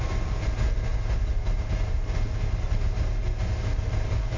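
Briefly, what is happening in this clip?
Speedboat's outboard motor running steadily under way, a low drone mixed with the rush of water from the wake.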